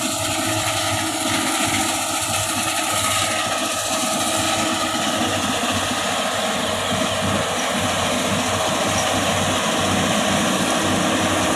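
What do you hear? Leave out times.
New Holland combine harvester running steadily as it cuts and threshes ripe wheat.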